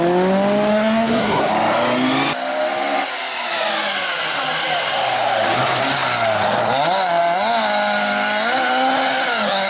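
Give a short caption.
Rally car engines revving hard as several cars in turn accelerate through a tight corner. Each engine's pitch climbs and drops again and again with the gear changes, and sharp cuts join one car to the next.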